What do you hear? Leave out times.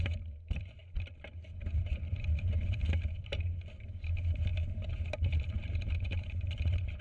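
Wind rumbling on a GoPro's microphone while a 29er mountain bike rides a frozen, bumpy forest trail, with scattered clicks and knocks of the bike rattling over roots and ruts.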